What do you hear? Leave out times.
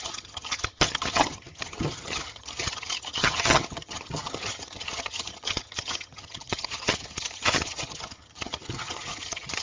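Silver foil trading-card packs being torn open and handled, a continuous crinkling and crackling of foil wrappers with sharp tearing sounds and a few louder stretches of crinkling.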